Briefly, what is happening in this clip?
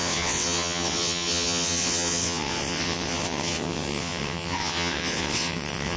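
Automatic PET stretch blow moulding machine running: a steady hiss of compressed air over mechanical noise, with a few sharp clicks.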